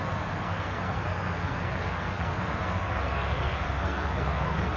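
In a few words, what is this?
insects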